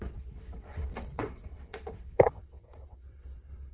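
Handling noise and footsteps as a phone camera is carried: soft scattered knocks and rustles over a low rumble, with one sharp knock about two and a half seconds in.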